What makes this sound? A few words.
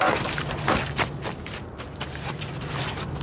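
ladder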